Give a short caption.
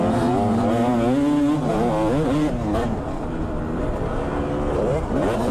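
2005 Kawasaki KX250's 250 cc single-cylinder two-stroke engine under way on a motocross track, its pitch rising and falling again and again as the throttle is opened and closed.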